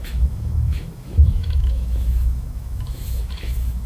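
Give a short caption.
Handling noise from a person standing in socks on a patient's lower back on a padded treatment table.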